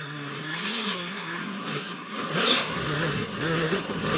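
Dirt bike engine working up a steep hill, its revs rising and falling again and again as the rider works the throttle. It grows louder toward the end as the bike comes closer.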